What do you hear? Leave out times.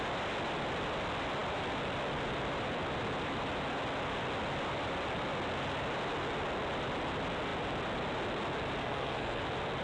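Multiplex Cularis RC glider in flight, heard through its onboard camera: a loud, steady rush of airflow with a faint low hum underneath.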